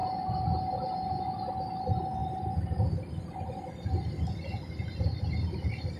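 Airliner cabin noise during the climb: the steady rush of jet engines and airflow, with a low rumble that swells and dips. A steady high hum runs under it and stops about two and a half seconds in.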